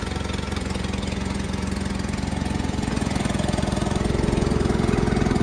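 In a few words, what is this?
engine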